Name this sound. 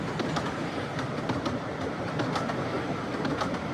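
steam train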